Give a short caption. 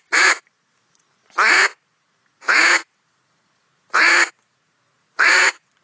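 Ketner teal duck call blown close to the microphone, loud quacks to lure teal: a quick run of five short quacks.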